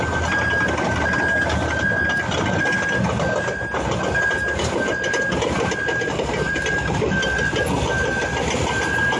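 Crawler bulldozer running as it goes down a steep slope, its steel tracks clanking in a fast, even rhythm, with a short high tone repeating evenly throughout.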